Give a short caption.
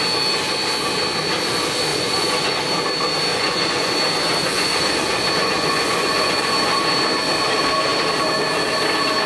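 Coupled geared steam locomotives (Shays and a Climax) running on the rails, with steady high-pitched wheel squeal over the train's noise. The whole sound grows gradually louder.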